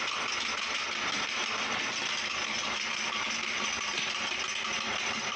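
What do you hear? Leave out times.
Glass bangles being crushed in a metal meat grinder: a steady, unbroken crunching and rattling of breaking glass against the grinder's metal parts.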